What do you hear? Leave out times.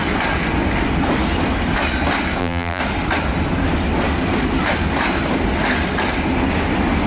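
Empty freight train of Tads-z covered hopper wagons rolling past, with a steady clickety-clack of wheels on the rails.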